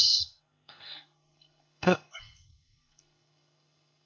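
A short click about two seconds in, with a fainter tick about a second in, from a computer mouse button, over faint room tone with a low steady hum.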